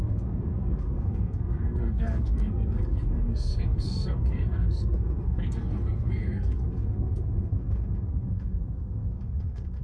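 Road and tyre rumble inside a Tesla Model 3's cabin while driving, low and steady, with a faint falling whine in the second half as the car slows.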